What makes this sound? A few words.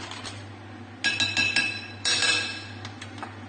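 spoon on bowl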